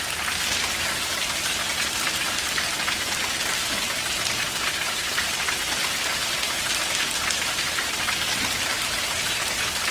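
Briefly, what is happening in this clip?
Steady rain falling, an even hiss of drops that holds at the same level throughout.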